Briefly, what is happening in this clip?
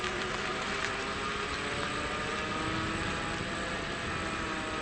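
Car engine running, heard from inside the cabin.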